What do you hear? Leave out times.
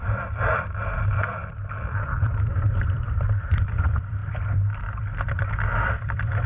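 Water rushing and splashing along the hull of a sailing dinghy moving fast through chop, with wind buffeting the microphone in a heavy low rumble.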